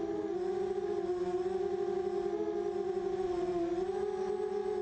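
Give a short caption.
FPV racing quadcopter's four T-Motor 2000Kv brushless motors spinning 5045 bullnose propellers, heard from onboard.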